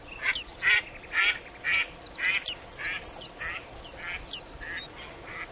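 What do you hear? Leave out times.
Waterbirds calling in a composed wetland soundscape: a busy chorus of short, sharp calls, many in quick repeated runs.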